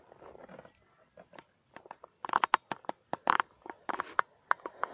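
Footsteps crunching through dry grass stalks and straw on a muddy bank: irregular sharp crackles, sparse at first and louder and denser from about halfway.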